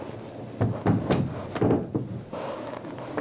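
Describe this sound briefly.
Irregular wooden knocks, thumps and rubbing as a freshly steamed oak rib is forced by gloved hands against the clinker planking of a small dinghy hull, pushing it back into shape.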